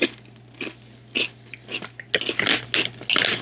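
A person chewing a mouthful of crunchy oven-baked Crunchmaster multi-seed cracker: short crunches about two a second, coming thicker and louder over the last second and a half.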